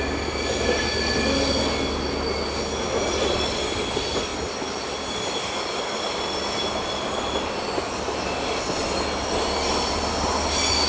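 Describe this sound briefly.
Diesel-hauled passenger train rounding a tight curve, its wheel flanges squealing in several high, steady tones over a low, steady drone.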